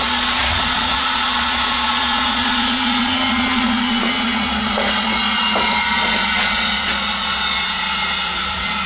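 Homebrew CNC router's air-cooled spindle running with a steady whine while its engraving bit cuts letters into wood, with a dense rasping cutting noise; the whine drifts slightly lower in pitch.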